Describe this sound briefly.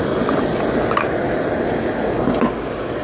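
Handheld gas torch burning with a steady rushing roar as its flame scorches the face of pine log slices, bringing out the grain. A few sharp clicks cut through it.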